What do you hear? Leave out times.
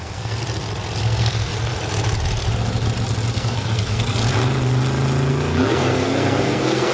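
Drag-racing doorslammer cars' engines revving hard, their pitch rising and falling.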